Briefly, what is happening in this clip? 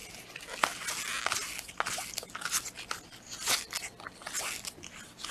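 Baseball trading cards being flipped one after another through a stack by a gloved hand.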